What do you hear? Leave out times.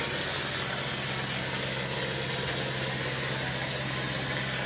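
A machine running with a steady low hum and an even hiss.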